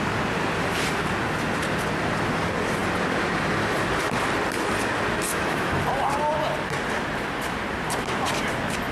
Minle Rd., Zhonghe Dist., New Taipei City - Small basketball court
Small basketball court
Sony Hi-MD MZ-RH1 +Sony ECM-MS907